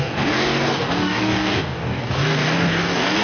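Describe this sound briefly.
Monster truck engine revving hard.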